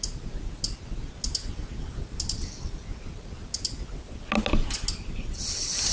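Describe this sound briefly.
Computer mouse clicking.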